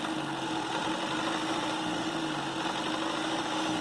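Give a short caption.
Massey Ferguson 85 tractor's diesel engine idling steadily, the engine now keeping itself running on its repaired injection pump after earlier dying from air in the fuel.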